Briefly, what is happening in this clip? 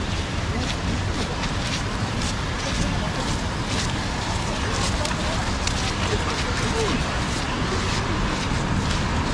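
Steady wash of ocean surf and street traffic noise, with faint voices of passers-by and scattered footstep ticks.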